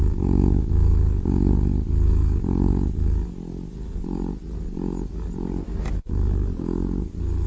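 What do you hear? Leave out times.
Kitten purring close up.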